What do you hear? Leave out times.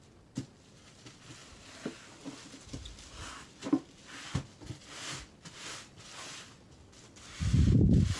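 Bubble-wrap and plastic packaging around a tablet box crinkling and rustling under gloved hands, with scattered small clicks. A few dull low thumps come as the box is handled.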